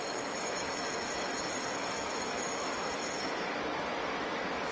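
Stationary Taiwan Railway commuter trains standing at the platform with their onboard equipment running: a steady loud rushing hum, with a high whine of several thin tones that stops about three and a half seconds in.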